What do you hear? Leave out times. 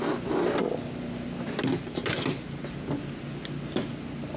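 Handling noise from a racing headset.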